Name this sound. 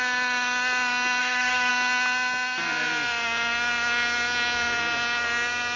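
model airplane engine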